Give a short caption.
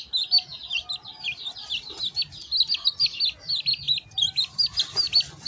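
Chicken sounds, most likely the chick peeping: a fast, continuous run of high peeps that never stops.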